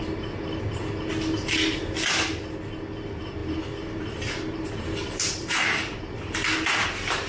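Plastic packaging wrap rustling and crinkling in a few short bursts, louder near the end, as it is handled and pulled off a bicycle, over a faint steady hum.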